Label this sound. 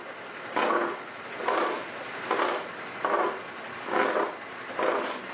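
fire engine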